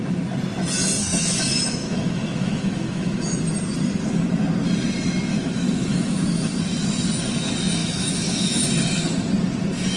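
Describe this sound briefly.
Double-stack container freight train rolling past, its wheels making a steady rumble on the rails. Short high-pitched metal squeals from the wheels break in now and then.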